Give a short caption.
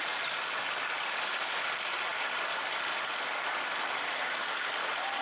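Steady rush of flowing stream water.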